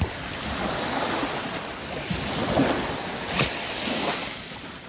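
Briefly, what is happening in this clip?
Small sea waves washing onto a sandy beach.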